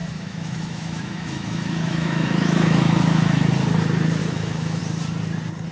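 A motor vehicle passing by: a low engine hum that grows louder to a peak about halfway through and then fades.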